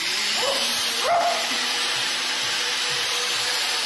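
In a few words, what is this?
blender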